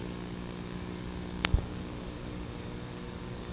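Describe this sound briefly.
Steady electrical hum and hiss from the tape transfer.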